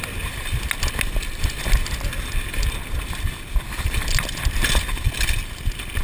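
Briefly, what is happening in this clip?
Kona Supreme Operator downhill mountain bike ridden fast down a dirt trail: a steady low rumble of the tyres on dirt with frequent sharp clacks and rattles from the bike over bumps.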